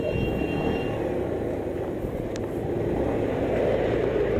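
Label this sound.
motorcycle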